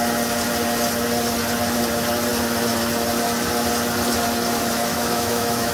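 Hesston 7725 self-propelled forage harvester at work picking up and chopping a grass swath, a loud, steady machine drone with a strong even hum, heard together with the tractor running alongside it.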